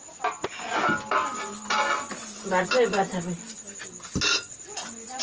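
Steel plates and bowls clinking and knocking during a meal, with a sharp knock about four seconds in, over a steady high trill of crickets.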